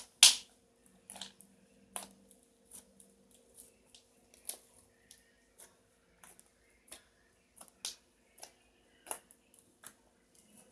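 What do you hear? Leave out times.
Slime popping and clicking as fingers press and poke it on a plastic racket grid.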